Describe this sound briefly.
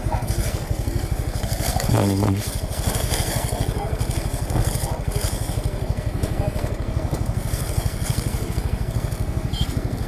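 Plastic bags crinkling and rustling as wrapped parcels are handled, over the steady low running of a motor scooter's idling engine.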